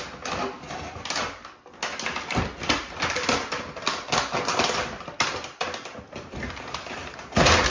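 Gift wrapping paper and plastic packaging being torn open and crinkled by hand: a dense, irregular run of crackles and rips, with one louder tear about seven and a half seconds in.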